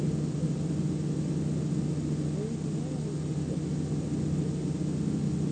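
Steady low hum, unchanging throughout, with a faint hiss above it.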